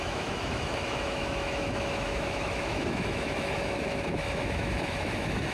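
Vehicle engines idling in a queue: a steady mechanical hum with a steady whine running through it, and a brief louder swell about four seconds in.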